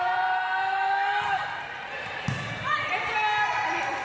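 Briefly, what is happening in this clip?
Volleyball rally in a gym: players' drawn-out shouts and calls.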